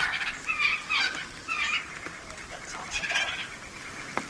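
Wild turkeys calling close by: a series of short calls, several in the first two seconds and a cluster about three seconds in.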